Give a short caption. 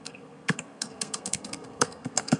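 Typing on a computer keyboard.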